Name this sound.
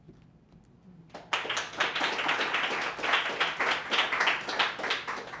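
applause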